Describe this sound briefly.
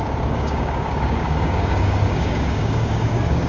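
Fire engine's diesel engine running.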